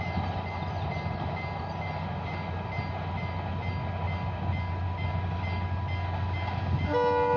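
Sri Lanka Railways Class M11 diesel locomotive approaching with a steady low rumble, then sounding its horn in one short blast of under a second, about six and a half seconds in. The rumble is louder after the blast as the train draws near.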